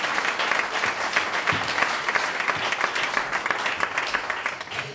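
Audience clapping, a dense steady round of applause that dies away near the end.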